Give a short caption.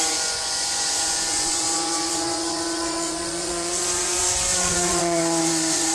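Super Sportster RC model airplane's engine and propeller buzzing steadily in flight overhead.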